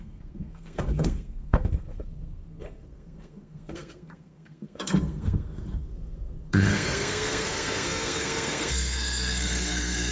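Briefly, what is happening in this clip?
A few knocks and clatter as the metal box section is handled.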